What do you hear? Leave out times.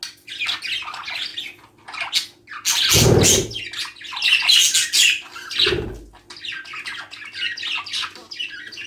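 Small pet parrots chirping and squawking in short, irregular calls, with a few dull thumps scattered through.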